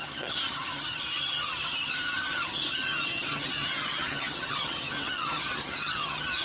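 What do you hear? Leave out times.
A flock of seagulls crying, many overlapping calls without a break, over a steady low drone.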